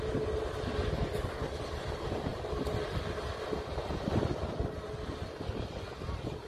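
AirAsia Airbus A320-family jet airliner's engines running on the runway after landing: a steady rushing noise with a held humming tone that fades out about five seconds in.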